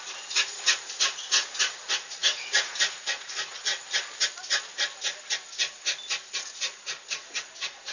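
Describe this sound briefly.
Steam locomotive pulling away.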